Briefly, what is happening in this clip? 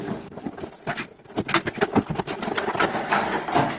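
Clear plastic blister packaging and box of a 1:24 scale diecast model car being handled and taken apart: irregular rustling and clicking in short spells.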